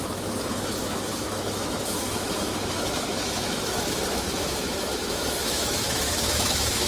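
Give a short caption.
Czech class 749 diesel locomotive 749.121 rolling past at shunting speed with its six-cylinder ČKD diesel engine running, the engine hum under wheel and rail noise.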